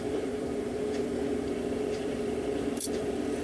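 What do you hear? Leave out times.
A steady low hum runs throughout.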